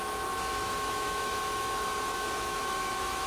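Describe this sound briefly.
Steady fan whine from running cryptocurrency-mining hardware: several held tones over an even rushing hiss.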